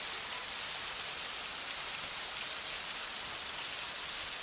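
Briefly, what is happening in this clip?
Heavy rain falling steadily, an even hiss of countless drops with no breaks.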